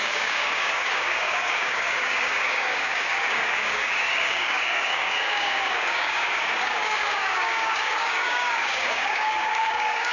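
Audience applauding steadily at the end of a dance performance, with a few voices calling out over the clapping from about halfway through.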